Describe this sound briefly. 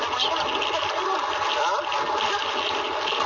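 Indistinct, muffled voices over a steady bed of background noise.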